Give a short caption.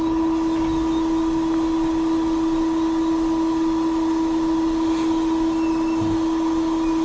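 A steady, unchanging electrical hum tone, with a fainter higher tone above it.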